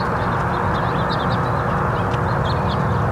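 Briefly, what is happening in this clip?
Small birds chirping in short, irregular calls over a steady low background rush.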